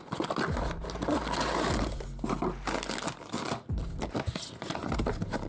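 Crinkling and rustling of packaging being handled: a small cardboard box is pried open and its plastic packet and paper insert card are pulled out, in many irregular short crackles and clicks.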